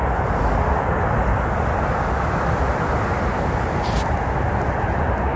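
A steady low rumble of background noise, with one short high-pitched sound a little over three and a half seconds in.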